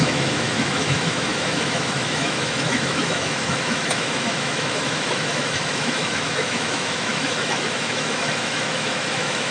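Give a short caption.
Steady background noise with a faint hum, unchanging throughout, with no distinct events.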